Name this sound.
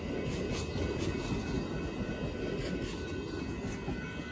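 train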